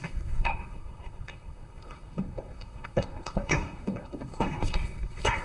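Inner tie rod removal tool being fitted over the tie rod onto the power steering rack: irregular metal clicks and clinks, several a second.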